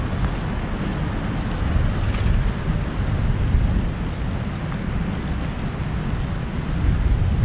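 Wind buffeting a head-mounted action camera's microphone while cycling: a steady low rumbling rush that swells and dips.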